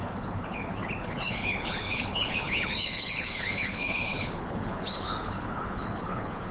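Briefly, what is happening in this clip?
Forest birds calling over and over, high-pitched whistled calls coming in runs throughout.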